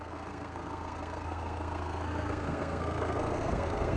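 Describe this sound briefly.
Volkswagen 2.0-litre common-rail TDI diesel engine idling steadily and smoothly, growing gradually louder.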